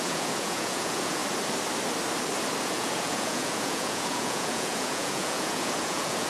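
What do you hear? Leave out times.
Steady rush of water cascading down a rocky waterfall.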